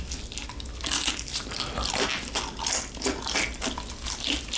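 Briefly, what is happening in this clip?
Close-up crunching and chewing of crispy-skinned Gochu Basasak chicken dipped in cheese sauce.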